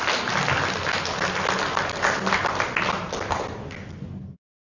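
Audience applauding, the clapping thinning and fading from about three seconds in, then cut off suddenly.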